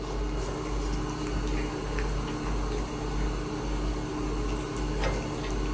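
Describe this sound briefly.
Cat eating from a bowl: small wet chewing and licking clicks over a steady low hum.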